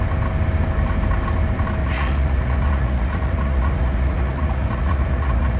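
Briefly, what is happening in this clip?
Scania DC09 five-cylinder diesel of an articulated city bus, heard from on board.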